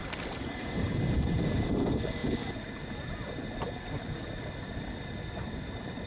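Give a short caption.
A small boat motor pushing an outrigger kayak, running steadily with a whine.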